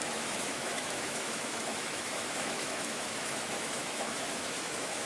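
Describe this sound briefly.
Heavy rain falling steadily, a dense, even hiss of drops with no thunder.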